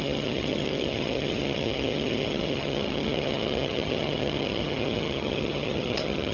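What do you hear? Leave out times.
Steady rushing of river water flowing through rocky shallows below a low dam.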